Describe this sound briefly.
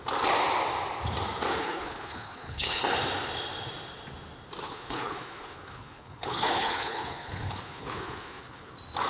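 A squash rally.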